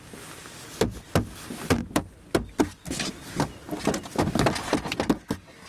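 A quick, irregular run of about fifteen sharp knocks and taps from hands striking the car's dashboard and steering wheel. It starts about a second in and stops shortly before the end.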